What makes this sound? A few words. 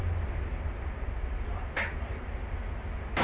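pistol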